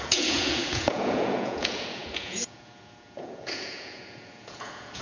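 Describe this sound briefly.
Table tennis ball clicking off rackets and bouncing on the table through several rallies.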